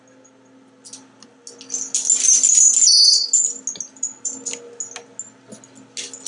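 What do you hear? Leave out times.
African grey parrot making raspy, hissing sounds.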